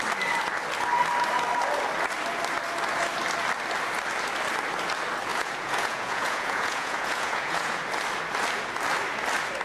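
Audience applauding, with the clapping falling into a steady beat in the second half.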